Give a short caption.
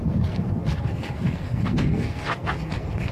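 Wind noise on the microphone with scattered short knocks and scuffs from a player moving, lunging and dropping onto a clay tennis court.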